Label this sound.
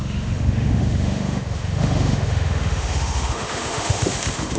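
motorcycle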